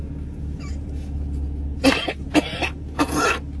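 An elderly woman coughing several times in quick succession from about two seconds in, wearing a face mask, over the steady low hum of a car cabin.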